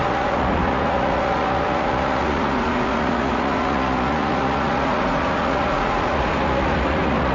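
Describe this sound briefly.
Aston Martin Vantage engine heard from inside the cabin at speed, its revs rising and dropping several times as it accelerates out of corners and shifts or brakes, over a steady roar of tyre and road noise.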